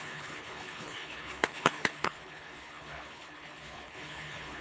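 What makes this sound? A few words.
taps, dog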